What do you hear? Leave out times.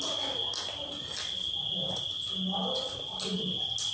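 Two people eating roti by hand: chewing, lip smacks and small sharp clicks at irregular intervals, over a steady high-pitched trill.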